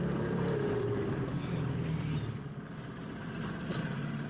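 Small outboard motor, its idle just retuned, running at low speed in gear and pushing a small dinghy. Its low steady note falls away and quietens about two and a half seconds in, under wind and water noise.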